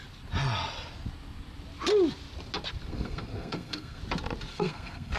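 Scattered clicks and knocks of the driver moving and climbing out of a stopped gravity car, with a short rising-and-falling tone about one and a half seconds in, the loudest sound.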